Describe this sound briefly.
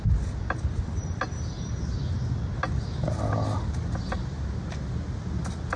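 Steel bonsai scissors snipping through thick ficus roots: a scattered series of sharp metallic clicks.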